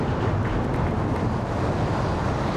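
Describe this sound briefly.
Steady low rumble of engines and road traffic, with no distinct events.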